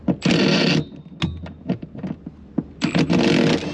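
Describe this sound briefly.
Cordless power tool driving the bucket seat's rail bolts in bursts.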